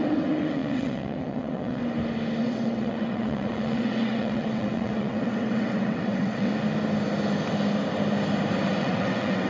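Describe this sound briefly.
Deutz-Fahr 9340 TTV tractor's 7.8-litre six-cylinder turbodiesel running under load while pulling a high-speed disc through the soil, growing louder as it comes closer.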